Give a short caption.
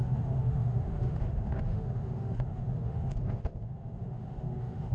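Steady wind rumble on the microphone of a bicycle-borne camera while riding on the road, easing slightly a few times.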